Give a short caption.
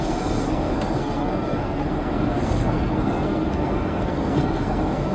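Car driving on snow-covered streets, heard from inside the cabin: steady engine and tyre noise.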